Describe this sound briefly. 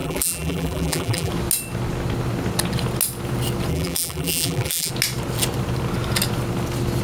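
Hand PVC pipe cutter snipping through the rubber of a halved tennis ball: a series of sharp, irregularly spaced clicks and snaps from the cutter's jaws and ratchet. A steady low hum runs underneath.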